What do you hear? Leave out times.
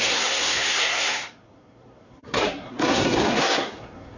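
Clattering and scraping as gear is set down on a concrete patio: a coiled cord and a metal-legged table.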